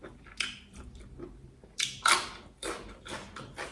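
A person chewing a mouthful of food, close to the microphone: a series of short, separate chewing noises, the loudest about two seconds in.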